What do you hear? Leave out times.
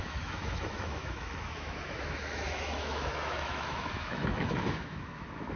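Road traffic passing the crossing.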